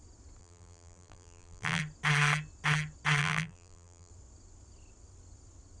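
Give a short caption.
A steady high trill of insects runs throughout, with a faint low rumble underneath.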